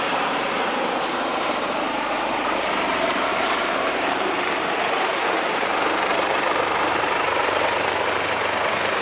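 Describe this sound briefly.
Large helicopter flying low overhead.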